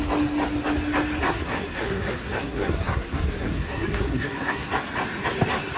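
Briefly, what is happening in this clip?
Steam locomotive running at speed, heard from a carriage in the train behind it: a fast, even chuffing from the exhaust mixed with the rumble and clatter of the carriage wheels on the track and rushing air.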